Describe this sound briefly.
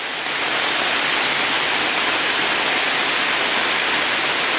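Heavy rain, with a stream of rainwater pouring down and splashing onto a wet dirt floor.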